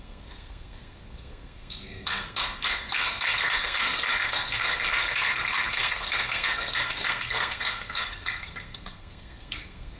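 A small audience applauding: the clapping starts about two seconds in, swells, then dies away a few seconds later.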